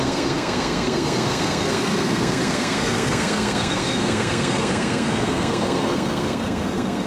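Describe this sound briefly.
SNCF BB 22200 electric locomotives passing close.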